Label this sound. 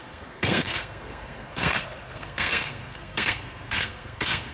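knocking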